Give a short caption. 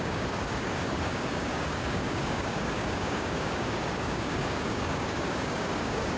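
Steady rush of a swollen river pouring over a dam spillway and churning down rocky rapids.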